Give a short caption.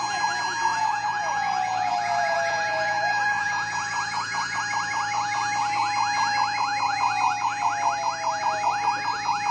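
Several emergency-vehicle sirens sounding at once.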